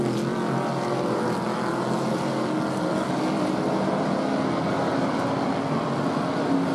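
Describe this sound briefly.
A pack of historic Trans Am race cars with V8 engines running hard on track, making a dense, loud, steady engine noise with many cars overlapping.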